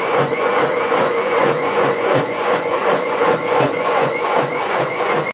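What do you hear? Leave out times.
Electric mixer grinder churning spinach with a little added water into a smooth paste.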